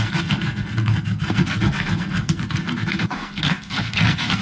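A garlic clove rubbed hard back and forth over a slice of toasted Kalamata olive sourdough: rapid, repeated rasping scrapes as the rough toast grates the garlic like a grater.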